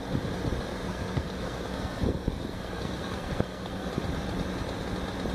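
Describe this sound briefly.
Engine of a boom-type aerial work platform running steadily at a low, even speed, with scattered short knocks over it.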